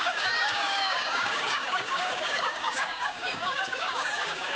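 Studio audience laughing, many voices together.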